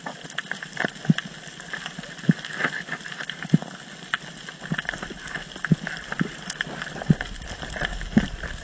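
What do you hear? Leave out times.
Underwater reef ambience through a GoPro housing.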